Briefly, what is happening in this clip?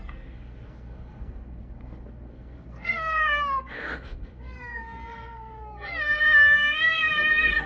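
A domestic cat throwing a tantrum: three long, complaining meows, each sliding down in pitch, the last one the longest and loudest.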